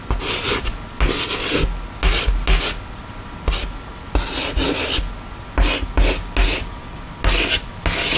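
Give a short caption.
Writing on paper close to the microphone: irregular scratchy strokes with occasional sharp taps.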